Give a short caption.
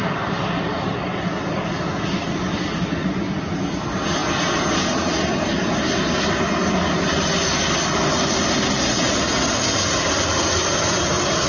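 Boeing 737 airliner's twin jet engines on approach to landing: a steady rushing whine that grows louder as the aircraft nears.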